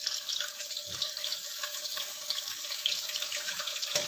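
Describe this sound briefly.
Cempedak fritters deep-frying in hot oil in a wok.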